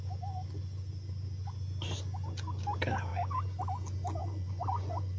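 Guinea pig giving a run of short squeaks, a few faint ones early and many quick ones in the second half, with brief rustling in the wood-shaving bedding. A steady low hum runs underneath.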